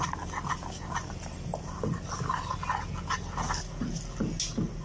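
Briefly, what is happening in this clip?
Wooden spoon scraping and knocking against a karai as it stirs milk and milk powder into a thickening mixture, in short irregular strokes over a steady low hum.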